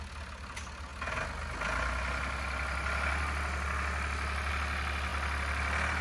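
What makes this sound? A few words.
tractor engine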